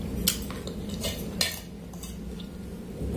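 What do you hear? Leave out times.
Metal spoon and fork clinking and scraping against a ceramic plate during eating, in many short, irregular clicks, over a steady low hum.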